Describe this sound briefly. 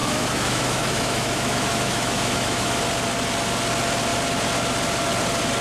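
Argo amphibious ATV running hard while stuck in deep mud, its wheels churning.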